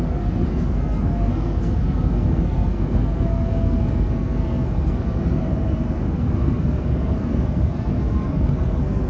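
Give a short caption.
Inside a Sydney Trains Millennium (M set) electric train carriage while it is running: a steady rumble of wheels on track, with faint thin whining tones that drift slowly in pitch.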